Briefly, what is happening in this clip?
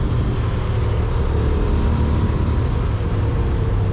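Honda NC750X motorcycle's parallel-twin engine running under way, its note rising and falling again and again with throttle and gear changes.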